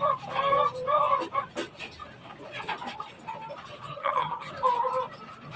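Caged chickens clucking and squawking in short, repeated calls, with a few light knocks and clicks among them.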